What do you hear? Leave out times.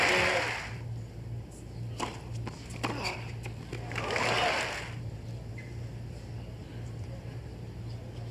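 Tennis ball struck by rackets and bouncing, heard as sharp knocks, with several short bursts of crowd cheering and applause after points.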